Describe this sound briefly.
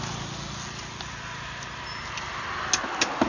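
Large curved fish knife striking a wooden log chopping block as a tilapia is scaled and cut: about a dozen sharp knocks at irregular intervals, some in quick runs of two to four.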